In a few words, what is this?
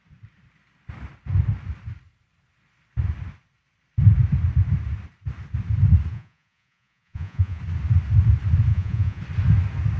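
rumble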